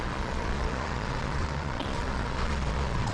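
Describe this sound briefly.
Street ambience with a car passing by.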